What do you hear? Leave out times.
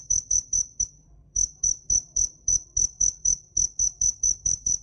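Cricket singing close by: a loud, high chirp repeated in rapid, even pulses.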